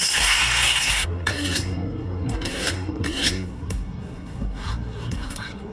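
Dry penne rushing and rattling out of a glass jar for about the first second, then a kitchen knife slicing a tomato on a wooden cutting board in a series of short, sharp cuts.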